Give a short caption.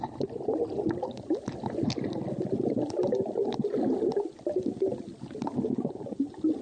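Muffled underwater sound from a submerged camera: water gurgling and sloshing, with scattered clicks and knocks throughout.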